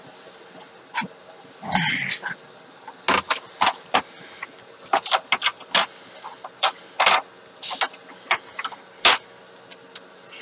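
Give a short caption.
Paper and a sliding paper trimmer being handled: a run of sharp clicks and taps as the cardstock is set against the trimmer's rail, with a few short swishes of the trimmer blade slicing through the paper.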